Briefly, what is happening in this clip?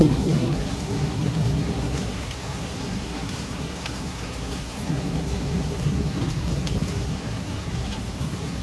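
Steady rain falling during a thunderstorm.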